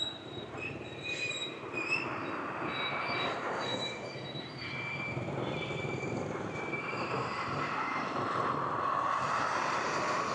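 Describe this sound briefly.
Motorbike riding through city streets: its engine running steadily under traffic and road noise.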